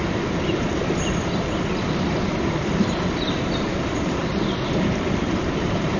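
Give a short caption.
Waterfall and river water rushing steadily, an even, unbroken wash of noise.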